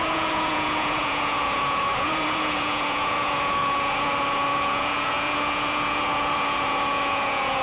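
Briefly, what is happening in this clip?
Motorcycle engine heard on board at track speed under heavy, steady wind rush.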